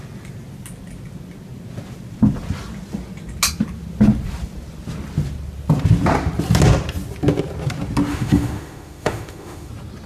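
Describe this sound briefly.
Scattered knocks, clicks and rustles of someone moving about a small room and handling closet doors, with about half a dozen sharp knocks.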